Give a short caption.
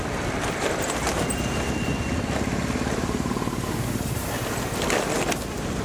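Steady traffic and road noise from riding a scooter, with a low rumble of wind on the microphone.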